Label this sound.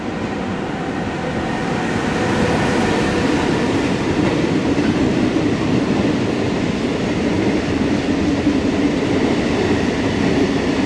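freight train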